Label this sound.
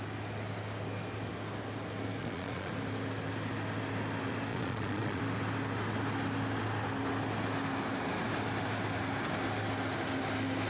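maintenance machine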